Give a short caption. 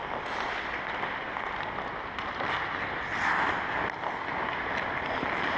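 Ice hockey practice on the ice: skate blades scraping and carving the ice, with many sharp clicks and knocks of sticks hitting pucks.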